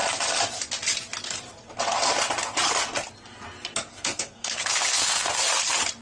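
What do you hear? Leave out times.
Scissors cutting stiff parchment baking paper around the rim of a cake tin.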